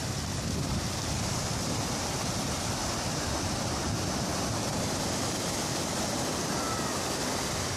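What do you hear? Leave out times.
Wind gusting on the microphone over a steady hiss of ocean surf.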